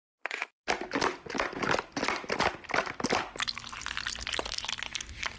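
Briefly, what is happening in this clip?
A thin plastic bottle of egg-and-flour batter crackling and crinkling in quick, sharp strokes as it is handled and shaken.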